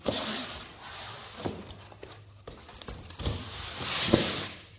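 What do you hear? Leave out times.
Plastic wrapping crinkling and rustling in bursts as it is pulled off a new engine in a cardboard box.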